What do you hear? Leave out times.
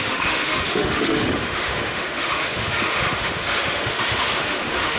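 A steady rattling, rumbling noise with a faint high ring runs throughout, with a small child's short vocal sounds a few times over it.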